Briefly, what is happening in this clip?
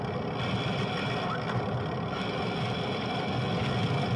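Steady, loud low rumble of road traffic and engine noise, heard from a bicycle moving through city streets.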